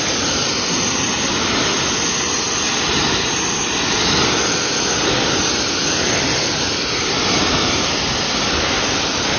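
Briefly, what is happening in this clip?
Electric pressure washer running, its spray gun jetting water against a car's painted side panels in a steady hissing spray.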